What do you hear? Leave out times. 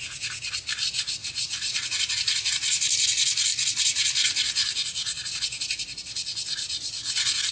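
A small metal plate from an old spirit level is hand-sanded on 1200-grit wet-and-dry paper.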